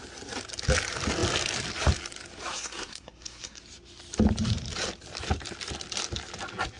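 Thin clear plastic wrapping crinkling as a boxed coin album inside it is handled and lifted out of a cardboard box, with a few sharp knocks; the loudest is about four and a half seconds in.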